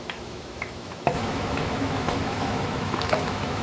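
Shrimp and fish balls deep-frying in hot oil: a steady sizzle with scattered crackling pops. About a second in there is a sharp click, and the sizzle turns louder from then on.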